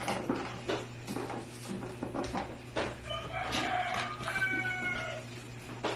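Puppies playing on a tiled floor: scattered light taps and knocks. About three seconds in comes a pitched animal call lasting about two seconds, falling slightly in pitch.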